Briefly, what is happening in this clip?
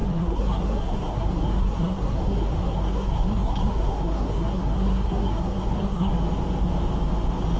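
Steady low room hum, with a few faint, sparse clicks from small plastic model-kit parts being handled and fitted together.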